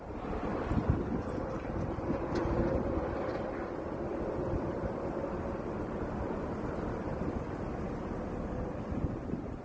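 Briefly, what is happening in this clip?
Wind buffeting the phone microphone over idling traffic at an intersection, with the distant drone of ARCA stock cars running on the speedway.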